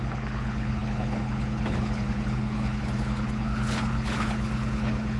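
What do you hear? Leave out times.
Car crusher's engine running steadily at idle, with a few sharp metallic knocks.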